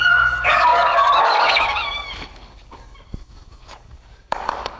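A dog whining in excitement during play, high-pitched with a wavering pitch, for the first couple of seconds, then fading; a louder rustling, scuffling sound starts near the end.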